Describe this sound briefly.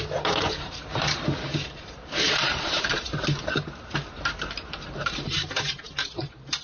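Ferrets clambering over a desk of art supplies, claws tapping and scrabbling on metal paint and pencil tins and knocking small items about: irregular clicks and light rattles.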